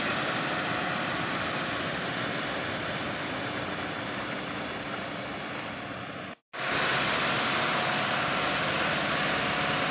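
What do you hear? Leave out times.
Diesel engine of a CHAMP rubber-track crawler tractor running steadily under load as it drags a rotary tiller through a flooded rice paddy, its tracks and tiller churning the wet mud.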